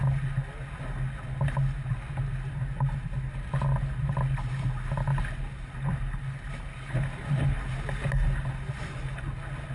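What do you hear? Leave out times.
Boat under way on the water: a steady low rumble with irregular knocks and clicks throughout.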